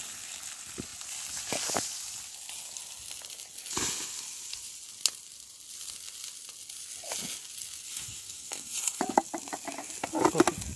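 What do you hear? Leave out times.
Meat skewers sizzling over wood embers: a steady hiss of cooking fat with frequent small crackles and occasional sharp pops.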